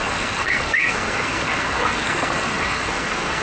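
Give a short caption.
Short animal calls, singly and in quick pairs, scattered over a steady background hiss.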